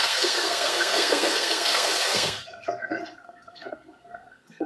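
Kitchen tap running, shut off abruptly about halfway through, followed by a few faint knocks and clatter.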